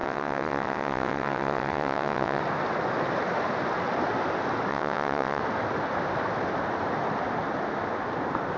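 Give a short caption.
Shallow mountain river rushing over rocks: a steady, even rush of water.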